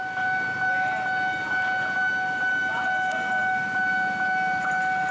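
A steady single-pitched tone, held unchanged and the loudest sound throughout, over the low rumble of an approaching diesel locomotive.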